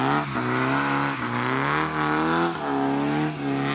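Talbot Sunbeam Lotus rally car's 2.2-litre Lotus four-cylinder engine revving hard as the car accelerates away. The pitch climbs and falls back sharply several times with each lift or gear change.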